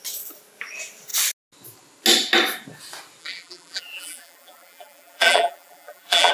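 Battery spot welder pulsing a metal connecting strip onto the ends of 18650 lithium-ion cells: short sharp snaps, a pair in quick succession about two seconds in, then two louder ones about a second apart near the end. Faint clicks of the cells and strip being handled come in between.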